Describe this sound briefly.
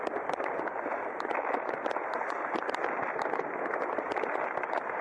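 Many fireworks and firecrackers going off at once across a city at New Year's Eve: a dense, continuous wash of distant bangs and crackling, with frequent sharp cracks on top.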